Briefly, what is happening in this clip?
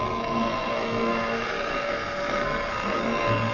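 A droning soundtrack of many steady, sustained tones held together.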